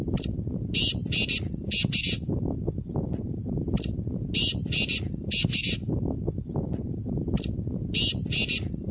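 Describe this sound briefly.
Male black francolin (kala teetar) giving its territorial call.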